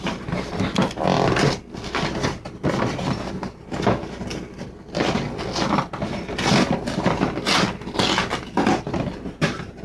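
Cardboard K-Cup box being torn open and handled: a string of irregular tearing, scraping and crinkling noises.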